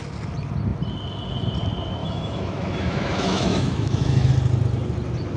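Motor traffic going by on a road: a steady low rumble, with one vehicle swelling past near the middle. A thin, high, steady tone sounds briefly about half a second in.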